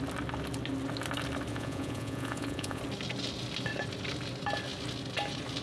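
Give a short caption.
Egg frying in a nonstick frying pan, a steady sizzle and crackle, with scattered clicks and scrapes of utensils against the cookware.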